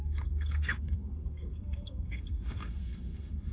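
A person chewing a bite of a protein bar with small, irregular mouth clicks, over a steady low hum.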